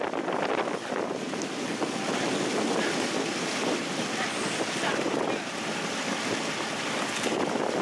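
Wind buffeting the microphone over rushing water, with irregular gusty bursts.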